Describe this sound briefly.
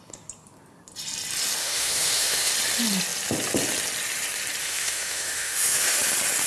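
Pork ribs searing in a frying pan of hot lard.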